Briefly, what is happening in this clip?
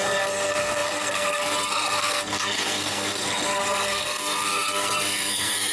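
Turning tool cutting the bottom of a spinning bowl blank of resin and stabilized dog treats on a lathe: a steady scraping, shaving hiss over the lathe's motor hum.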